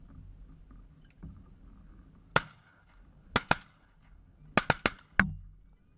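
Two shotguns fired in a quick volley: a first shot about two and a half seconds in, then a pair, a fast run of three and a last shot, about seven shots in under three seconds.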